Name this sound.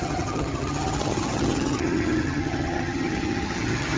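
vehicle engine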